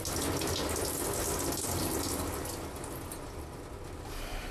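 Water poured from a plastic cup over a person's head into a bathtub, splashing and trickling, fading away over the last couple of seconds.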